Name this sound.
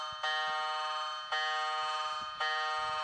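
crossing bell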